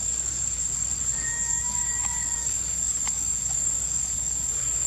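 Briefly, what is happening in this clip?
Steady outdoor ambience.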